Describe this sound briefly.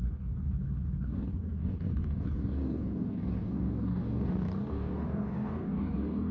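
Can-Am Renegade XMR ATV V-twin engines idling steadily.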